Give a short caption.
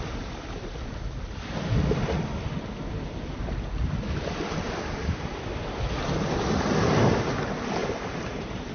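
Small sea waves breaking on a sandy shore and washing against a rock breakwater.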